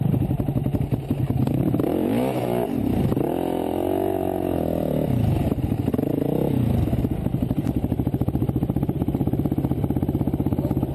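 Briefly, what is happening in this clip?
Off-road dirt bike engine running close by, revving up and down several times in quick swells as it works through rough ground.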